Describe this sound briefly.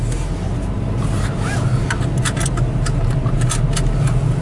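Car running along a road, heard from inside the cabin: a steady low engine and road hum.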